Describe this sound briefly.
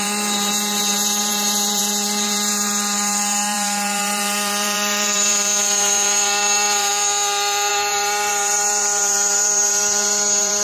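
eirobotix D130 X4 ICE-hybrid multirotor drone in flight, giving a steady buzzing hum held at one pitch with a row of overtones above it.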